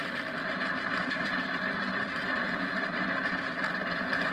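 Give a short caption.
Steady rushing wind and road noise on an onboard camera as a kart runs fast downhill, with no changes or breaks.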